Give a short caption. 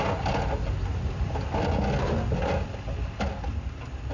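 Heavy diesel earthmoving machinery at work.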